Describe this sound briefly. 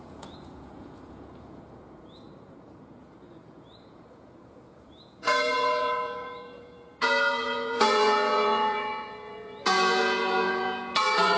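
Eight church bells in C, cast by Luigi Cavadini in 1925, rung by hand.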